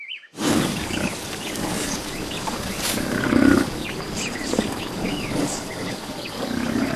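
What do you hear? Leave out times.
Three animal sounds in turn, with birds chirping behind them.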